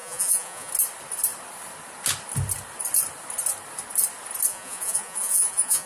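Metal bangles clinking with each back-and-forth stroke of a wooden rolling pin as dough is rolled thin on a tiled floor. The clinks repeat about one or two times a second, and there is one duller knock about two and a half seconds in.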